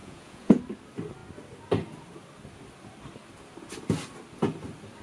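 Plastic body panels and seat of a Honda Airblade 150 scooter knocking and clunking as they are worked loose by hand: a handful of separate sharp knocks, the first the loudest.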